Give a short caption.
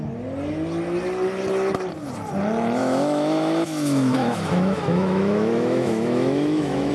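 500-horsepower turbocharged BMW M3 E36 drift car revving hard up and down over and over through a drift.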